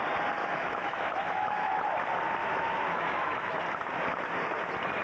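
Large arena crowd applauding a weightlifter's attempt.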